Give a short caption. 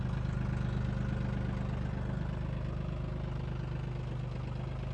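John Deere 5310 tractor's three-cylinder diesel engine running steadily, heard close up from the hood.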